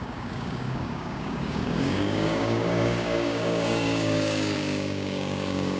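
GY6-swapped Honda Ruckus scooter's single-cylinder four-stroke engine running as the scooter rides up and passes close by. Its pitch rises about two seconds in, then slowly falls as it rides away.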